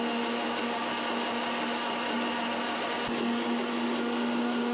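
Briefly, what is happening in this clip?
Old electric mixer grinder running at full speed, grinding ginger, garlic and green chillies into a wet paste.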